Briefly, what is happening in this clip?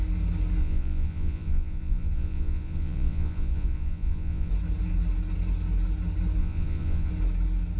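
Chevrolet mud truck's LS V8 idling steadily and loudly, heard from inside the stripped cab.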